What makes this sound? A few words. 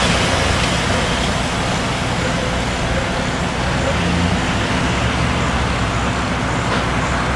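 truck engine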